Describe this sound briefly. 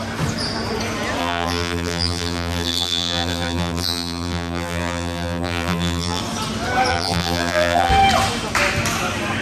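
Indoor volleyball play: sharp smacks of the ball being hit and bouncing on the court, with players shouting and calling out over the echoing hum of a large gym.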